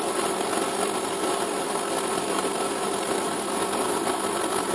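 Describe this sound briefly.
CNC milling machine running while drilling holes in a perspex sheet, a steady mechanical buzz with a hiss from its stepper motors.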